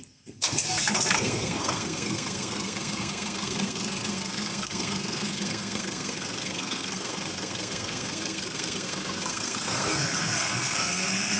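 Concrete pump's engine started with the key switch: it catches suddenly just under half a second in and then runs steadily, a little louder from about nine and a half seconds in.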